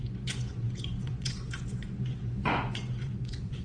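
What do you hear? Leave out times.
Close-up chewing and lip-smacking of someone eating fried eggplant and meat.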